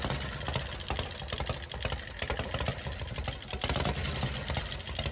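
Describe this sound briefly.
Harley-Davidson chopper motorcycle engine idling with a pulsing low exhaust beat and irregular sharp pops.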